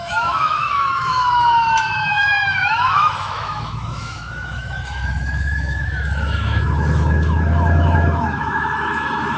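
Police car sirens wailing, two or more overlapping, each rising and falling in pitch. In the last few seconds one siren switches to a faster yelp. A vehicle engine rumbles low through the middle, growing louder around eight seconds in.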